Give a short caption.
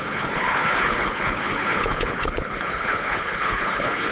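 Alpine skis scraping and hissing over packed snow during a fast run, mixed with wind rushing over the microphone.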